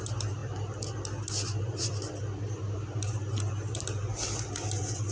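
Ballpoint pen writing on lined notebook paper: short, irregular scratches and taps of the pen tip over a steady low hum.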